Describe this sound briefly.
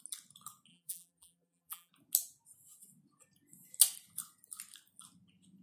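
Close mouth sounds of eating an ice-cream bar on a stick: scattered wet smacks and clicks of licking, sucking and biting.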